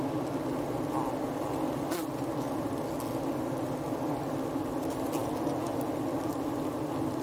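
Many honey bees buzzing together, a steady dense hum.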